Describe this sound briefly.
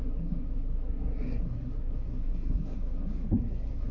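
Steady low room hum with a few faint soft taps as a plastic jar lid is pressed through rolled dough onto a wooden board.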